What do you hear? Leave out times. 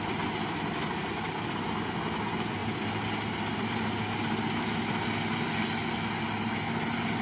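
CLAAS Crop Tiger 30 combine harvester running steadily while it works through a rice crop, its engine and machinery giving a loud, even hum.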